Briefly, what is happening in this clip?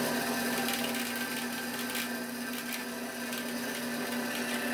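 Bandsaw running with a steady motor hum, its blade cutting through wood.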